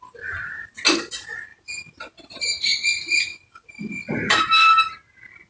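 A vegetable chopper being scrubbed with its small cleaning brush while it is washed: scattered squeaks and clicks from the bristles and plastic, with brief louder clatters about a second in and near the end.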